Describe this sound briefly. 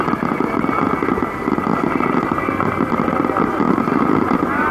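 Fireworks barrage: many aerial shells bursting in quick, overlapping succession, a dense stream of bangs and crackling without a break.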